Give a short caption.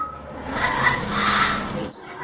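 Sulphur-crested cockatoo flapping its wings and scrambling on the wire mesh of an aviary, in uneven noisy bursts, with a few short whistled parrot calls among them.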